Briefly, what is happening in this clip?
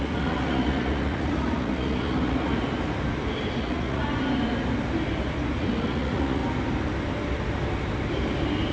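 Steady rumbling din of a railway station platform, with the sound of trains standing at the platforms and brief high squeals now and then.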